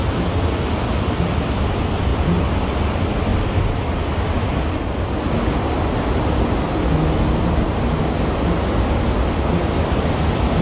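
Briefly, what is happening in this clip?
Water pouring over a low-head dam spillway: a steady, loud rushing roar of falling water.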